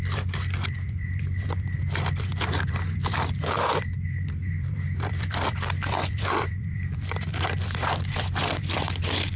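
Filleting knife scraping and slicing along the skin of a flathead fillet against a cutting board, in short irregular strokes, as the skin is cut away; two louder scrapes come about three and a half and about six and a half seconds in.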